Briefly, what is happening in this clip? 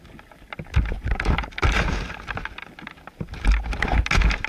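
Underwater knocking and rattling of a chum pot rig, heard through a GoPro's waterproof housing.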